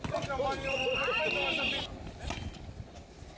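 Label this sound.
volleyball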